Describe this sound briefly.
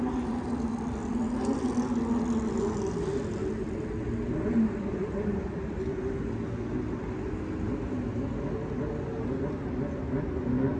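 City street traffic: motor vehicle engines running and passing, a steady low rumble that swells and shifts in pitch as vehicles speed up and go by.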